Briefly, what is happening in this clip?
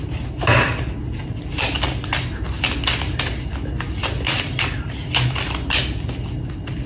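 A deck of tarot cards shuffled by hand: a continuous patter of small card clicks and rustles.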